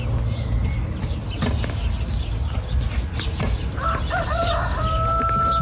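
A rooster crowing about three and a half seconds in, ending on one long held note. There are a couple of sharp knocks before it.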